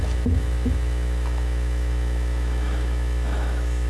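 Steady electrical mains hum from the sound system, with a few soft low thumps in the first second from a microphone being handled.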